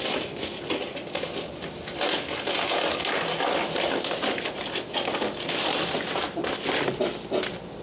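Paper mailing envelope being handled and opened, crinkling in a quick run of short rustles that stop about seven and a half seconds in.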